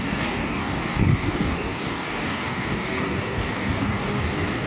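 Wind buffeting the microphone: a steady rushing noise with heavy low rumble, and a stronger gust about a second in.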